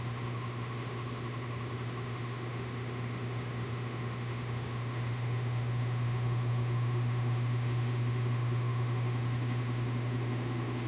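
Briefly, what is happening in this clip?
Steady low mechanical hum of a spray booth's ventilation fan running.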